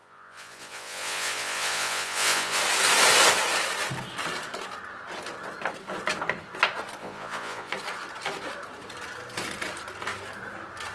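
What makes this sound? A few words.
plastic packaging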